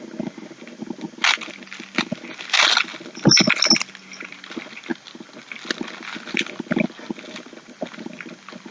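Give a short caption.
Handling a foil Pop-Tart wrapper and eating a cold Pop-Tart: scattered short crinkles, clicks and chewing noises.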